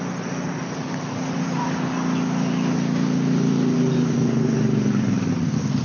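A motor vehicle's engine running, a low hum that grows gradually louder and dips slightly in pitch midway.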